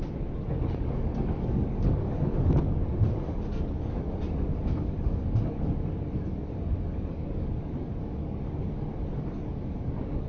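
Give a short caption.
Inside a KRL commuter electric train running along the line: a steady low rumble of the carriage.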